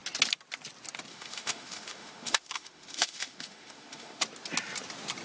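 An irregular series of sharp knocks and clatters over a steady background hiss.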